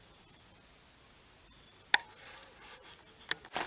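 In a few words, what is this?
rain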